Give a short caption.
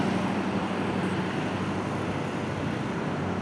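Road traffic passing.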